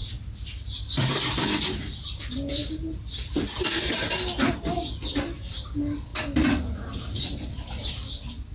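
Newborn puppies giving small, short squeaks and whimpers, with two louder rustling or scraping noises about one and a half and three and a half seconds in.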